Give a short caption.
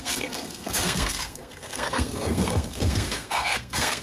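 Bubble wrap and cardboard crinkling and rustling as a wrapped circuit board is handled over its box.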